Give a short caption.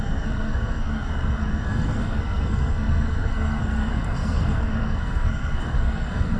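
Electric commuter train running along the line, heard from inside the front car: a steady low rumble of wheels on rails.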